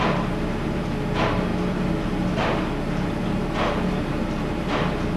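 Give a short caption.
Belt-driven shop machinery running off an overhead line shaft turned by a 40-horsepower DC motor.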